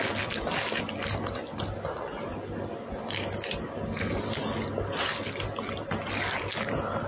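Wet squishing and small clicks as a bare hand kneads rice with shrimp curry and mashed potato on a metal plate. Near the end there is a louder wet sound as a handful goes into the mouth.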